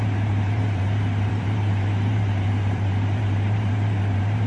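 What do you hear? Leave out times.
A steady low hum over a continuous hiss, unchanging throughout.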